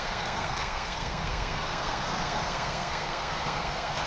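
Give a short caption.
Hot Wheels die-cast cars rolling along orange plastic track, with the track's powered boosters whirring: a steady rolling rumble with a few faint clicks.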